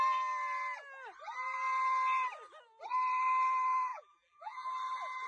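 A person screaming over and over: five long, high screams of a second or so each, held at a steady pitch and dropping away at the end, with short breaks between them.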